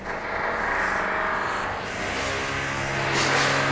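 A steady mechanical drone like a running motor sets in just after the start. A low steady hum joins it about halfway through.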